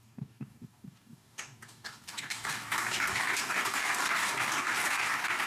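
Audience applause: a few claps about one and a half seconds in, swelling quickly to full, steady applause.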